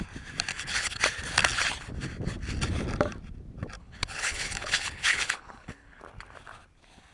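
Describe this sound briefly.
Close-up handling noise on a small action camera's microphone as it is picked up out of dry grass.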